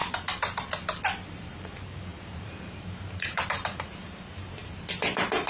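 Cockatiel making rapid, sharp clicking sounds in three short runs of about eight clicks a second: one at the start, one about three seconds in, and one near the end.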